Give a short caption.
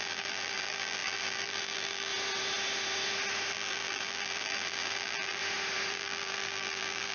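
Shaper Origin handheld CNC router running steadily while it cuts a row of scalloped arcs into a board: an unbroken whine over a hiss of cutting.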